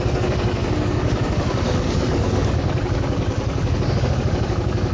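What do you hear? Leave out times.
Motorcycle engine running at a steady pace while riding, with a fast, even pulsing.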